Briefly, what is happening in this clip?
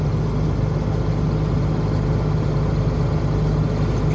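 Case combine harvester's engine running steadily with a low hum, slowly growing louder.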